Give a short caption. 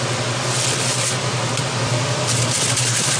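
Kitchen work sounds over a steady low hum.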